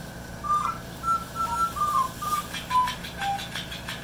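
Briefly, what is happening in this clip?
Someone whistling a tune softly: short, clear notes stepping up and down in pitch.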